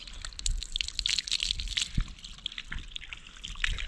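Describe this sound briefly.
Water running from a garden hose and splashing and trickling onto wet concrete and bare feet, an uneven patter of small splashes.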